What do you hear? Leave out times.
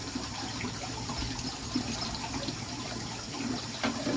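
Hot oil sizzling and crackling as balls of cake dough deep-fry in a wok over a wood fire.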